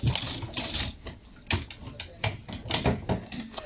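Plastic clothes hangers clicking and knocking together as they are handled, in an irregular run of light clacks, several a second.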